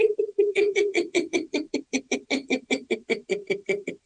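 A woman laughing on one long exhalation as a laughter-yoga voice exercise. It is a steady run of short, even laughs, about five a second, held on one pitch, and it stops just before the end.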